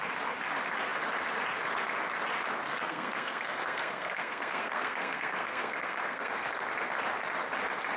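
An audience applauding steadily: many people clapping at once in a dense, even stream of claps that keeps up without a break.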